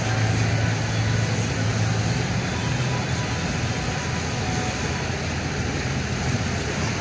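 A steady low hum over constant background noise, with no distinct events.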